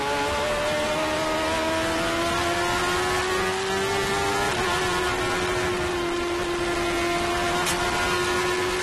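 The 1000cc engine of a Stohr F1000 formula race car running hard at high revs, heard from the cockpit. Its note climbs steadily for about five seconds, dips slightly about halfway through, then holds nearly level.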